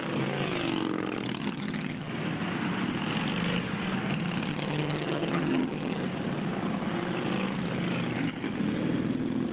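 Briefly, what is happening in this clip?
Indian motorcycles' V-twin engines riding past one after another, each one's pitch rising and falling as it goes by.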